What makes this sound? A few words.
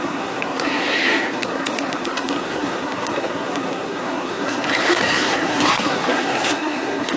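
handling noise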